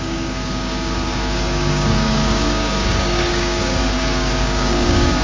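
Soft sustained keyboard chords, the notes changing slowly and the sound gradually growing louder, over a low steady hum.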